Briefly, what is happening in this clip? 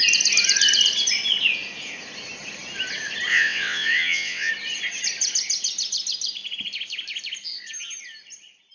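Birdsong: several birds chirping, with bursts of rapid high trills.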